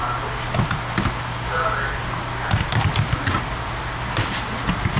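Computer keyboard being typed in short bursts of keystrokes: a few about a second in, a quicker run of about half a dozen around three seconds in, and a couple more near the end, over a steady low hum.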